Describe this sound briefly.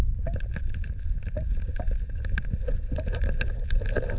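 Underwater noise on a submerged camera: a steady low rumble of moving water.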